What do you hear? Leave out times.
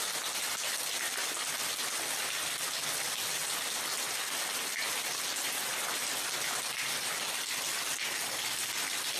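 Steady soft rain.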